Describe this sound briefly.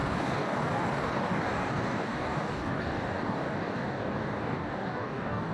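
Onboard sound of a Hobbyking Breeze model plane in flight.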